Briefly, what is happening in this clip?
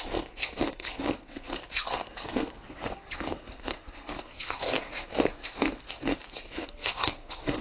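Close-up crunching and chewing of ice: a continuous run of sharp cracks and crunches as the ice is bitten and ground between the teeth.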